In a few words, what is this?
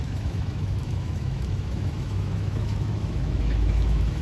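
vehicle engine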